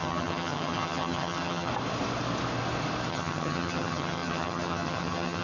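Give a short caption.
Steady background din with a few faint steady tones and an occasional short click.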